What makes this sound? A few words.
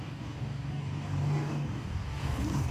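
vehicle engine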